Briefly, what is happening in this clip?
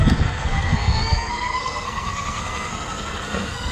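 Blade Fusion 550 electric R/C helicopter spooling up.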